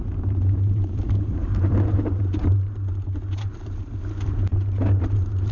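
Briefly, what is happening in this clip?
Riding noise picked up by a handlebar-mounted camera on a mountain bike descending a rocky gravel trail: a steady loud low rumble of wind and trail vibration, with frequent knocks and rattles as the tyres hit stones.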